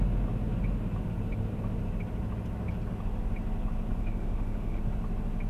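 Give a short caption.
Semi-truck's diesel engine idling, heard from inside the cab as a steady low rumble.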